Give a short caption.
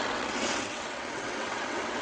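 Oxy-fuel torch flame hissing steadily as it heats a seized tractor axle shaft and hub held under a puller; the rush swells and fades as the flame is moved over the metal.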